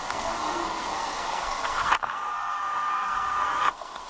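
Steady rain falling on a pond and the surrounding foliage. About two seconds in, a click is followed by a steady hum of several tones lasting nearly two seconds, and then the rain alone returns.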